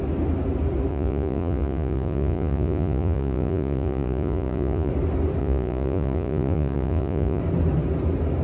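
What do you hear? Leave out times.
Steady running noise inside a Seoul Subway Line 3 car moving at speed: a low, even rumble from the train running on the rails.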